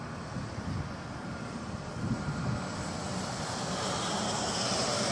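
Pickup truck driving past close by, its engine and tyre noise growing steadily louder as it nears, loudest near the end.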